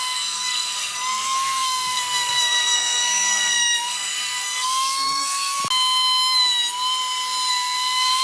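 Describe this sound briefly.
Compact trim router running at full speed, its bit cutting along the edge of a curved pine workpiece.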